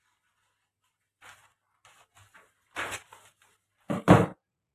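Paper pattern sheets rustling softly as they are handled. About four seconds in, two sharp knocks come as a pair of scissors is set down on the wooden surface.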